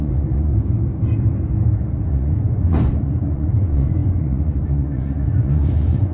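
Steady low rumble of road traffic heard from high above the highway, with a single sharp knock or click about two and a half seconds in.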